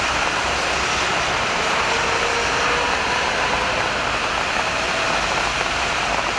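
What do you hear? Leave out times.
Heavy road traffic on a rain-wet highway: a steady din of engines and tyres on wet asphalt, with a strong low rumble.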